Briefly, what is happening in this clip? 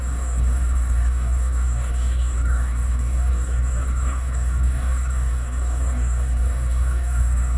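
A boat's engine idling steadily with a low drone.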